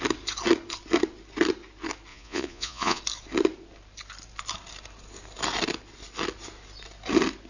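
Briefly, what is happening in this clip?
Crushed white ice being chewed close to the microphone.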